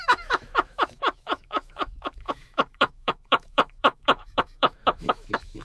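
A person laughing hard in a long run of short, evenly spaced 'ha' bursts, about five a second. Talk resumes near the end.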